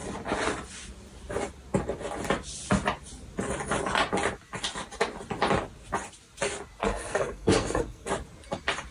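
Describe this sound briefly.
Jigsaw puzzle pieces being handled and sifted on a table: faint, irregular small clicks and rustles.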